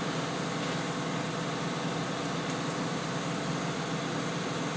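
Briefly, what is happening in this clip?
Vacuum pump of a stone vacuum lifter running with a steady hum.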